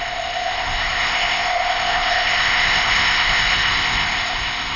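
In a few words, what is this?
wind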